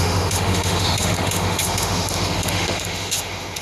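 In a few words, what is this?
crossing bell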